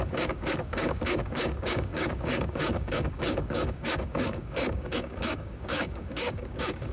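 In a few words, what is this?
ratchet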